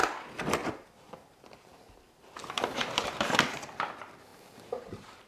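Aluminum foil and butcher paper wraps crinkling and rustling as they are pulled open from around cooked racks of ribs. The sound comes in two bouts of a second or so, near the start and around the middle, with a quiet gap between.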